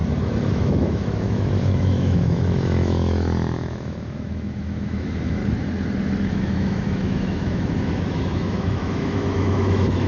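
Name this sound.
road traffic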